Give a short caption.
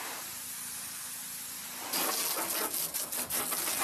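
Pressure washer jet spraying water over the bare, rusted steel body shell of a 1965 VW Beetle.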